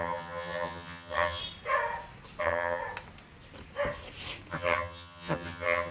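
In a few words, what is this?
dog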